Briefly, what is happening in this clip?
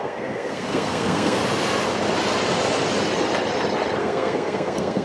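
Sherp amphibious ATVs' diesel engines running as their big low-pressure tires paddle them through icy open water, with water churning and wind on the microphone.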